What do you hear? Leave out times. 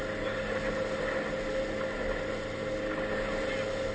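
Inflatable motorboat's engine running at a steady speed: a constant hum made of several steady tones, over the noise of choppy water around the hull.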